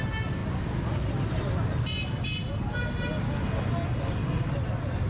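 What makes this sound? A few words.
traffic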